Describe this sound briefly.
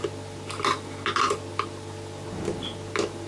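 Screwdriver backing out screws inside an airsoft gun's pistol grip: irregular light clicks and ticks of the tool on the screws and the gearbox shell as it is turned round and round, with some handling.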